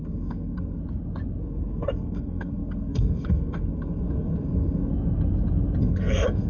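Steady low rumble inside a stationary car's cabin, with scattered faint clicks and a short stifled laugh near the end.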